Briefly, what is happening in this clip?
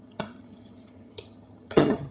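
Kitchenware clatter.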